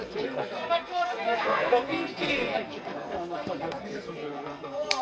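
Several people talking over one another in steady chatter, with two short sharp knocks near the end.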